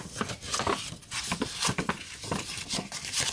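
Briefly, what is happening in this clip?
Folded paper leaflets handled and unfolded by hand.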